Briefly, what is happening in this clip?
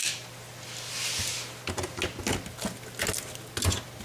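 Irregular small clicks, taps and crackles from hands working on a laptop screen assembly: clear adhesive tape being peeled off the LCD panel's edge and plastic lid parts being handled.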